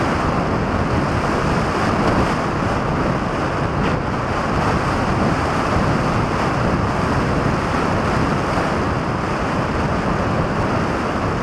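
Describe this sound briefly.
Airflow rushing over the microphone of a camera riding on a model aircraft in flight.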